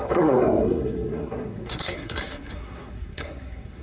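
Small screws being handled and set into the holes of a resin vat's aluminium frame: a ringing knock just after the start that fades over about a second, then a few light clicks.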